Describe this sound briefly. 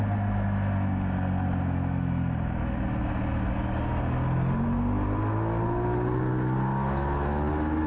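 Middleweight superbike racing motorcycle engine at race pace, its pitch climbing under acceleration and stepping up and down with gear changes and throttle.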